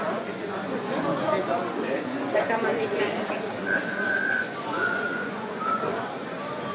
Maybachufer, Berlin, Germany - Familiar Voices - 3rd June 2022
Familiar voices at the Neuköllner Wochenmarkt Maybachufer.
Deutschland, June 2022